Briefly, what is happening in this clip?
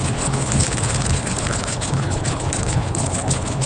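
Dry spice rub shaken from a plastic shaker bottle in quick, rattling shakes onto a raw whole pig, over a steady low hum.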